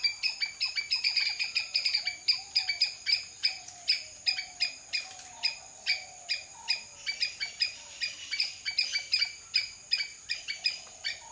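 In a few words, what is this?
squirrel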